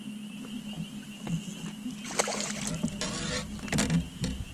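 A steady hum with a thin high whine from the boat. From about halfway, a cluster of splashes and knocks as a pike is played at the side of the boat on a spinning rod.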